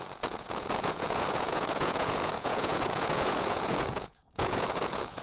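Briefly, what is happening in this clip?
Small hard scooter wheels rolling over rough concrete pavement, a loud continuous rattle full of sharp clacks.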